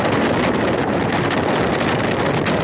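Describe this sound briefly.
Steady, loud wind rush on the microphone of a vehicle moving along a road, with the vehicle's road noise underneath.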